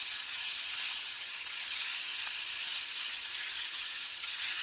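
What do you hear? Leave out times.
Sliced beef and garlic chips frying in sesame oil: a steady hissing sizzle with faint scattered crackles.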